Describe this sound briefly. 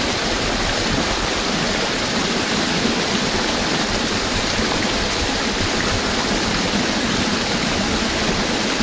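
Noisy stream: a steady rush of running water, with small brief splashes now and then.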